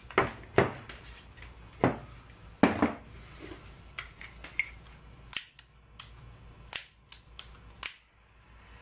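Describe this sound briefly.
Sharp clicks and knocks as tools and the plastic power-supply case are handled on a workbench.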